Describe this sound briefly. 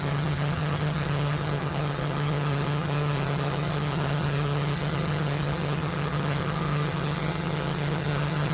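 The gasoline engine of a Wood-Mizer LX150 portable bandsaw sawmill running.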